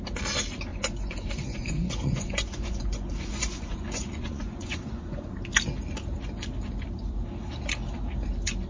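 A person biting into and chewing a cheeseburger slider, with irregular small wet mouth clicks over a steady low hum.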